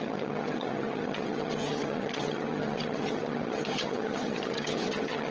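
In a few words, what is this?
paper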